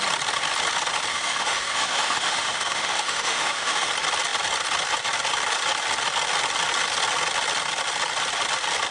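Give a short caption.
About a hundred wind-up pyramid metronomes ticking at once, each at its own tempo, their ticks merging into a dense, steady clatter.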